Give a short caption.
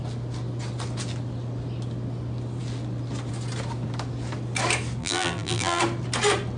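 A small motor given several short blips.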